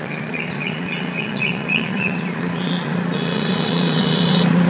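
Wind and road noise while cycling on a wet road, with a run of short bird chirps in the first two seconds and a high steady tone held for over a second about three seconds in. A low engine hum grows steadily louder as a motor vehicle approaches.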